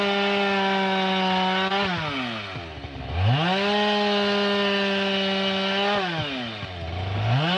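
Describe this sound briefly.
Husqvarna 572 XP two-stroke chainsaw bucking firewood.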